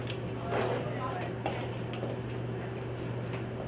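Felt-tip marker tapping and stroking on a whiteboard, a few short ticks as note heads and letters are written, over a steady low room hum and faint classroom voices.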